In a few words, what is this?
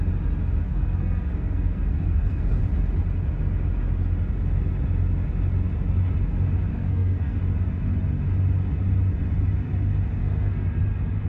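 bus engine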